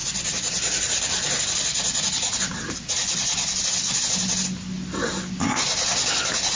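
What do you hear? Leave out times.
Colored pencil scribbling loosely on paper.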